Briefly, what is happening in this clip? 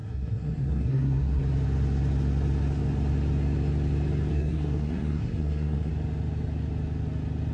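Semi-truck diesel engine heard from inside the cab, pulling the truck up to highway speed.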